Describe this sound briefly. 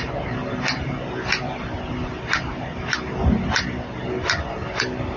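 Plastic S Pen tip of a Samsung Galaxy Note 9 tapping on the phone's glass screen: about a dozen sharp, irregular taps.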